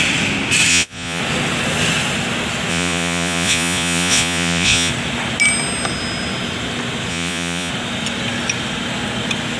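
A steel tool clicking and clinking against a tractor's front axle housing and bevel pinion, about a dozen sharp metallic ticks, one near the middle ringing on briefly like a small bell. A steady low hum lies underneath.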